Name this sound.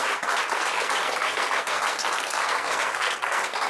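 audience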